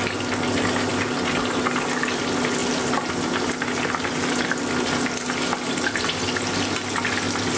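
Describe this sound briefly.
Vietnamese spring rolls (chả giò) deep-frying in a pan of hot oil: a steady sizzle, with a steady low hum underneath.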